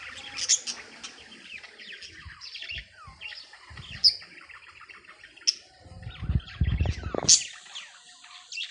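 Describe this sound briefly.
Budgerigars chirping and chattering: many short, sharp high chirps over a continuous warbling.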